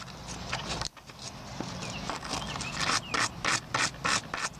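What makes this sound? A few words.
wire brush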